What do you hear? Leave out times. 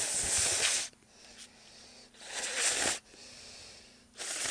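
A person slurping ramen noodles and broth from a paper cup.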